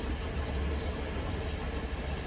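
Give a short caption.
Heavy diesel truck engine running steadily with a deep, continuous rumble.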